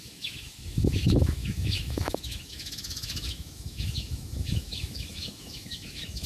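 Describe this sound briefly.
Many small birds chirping faintly in the background, with irregular low rumbles on the microphone.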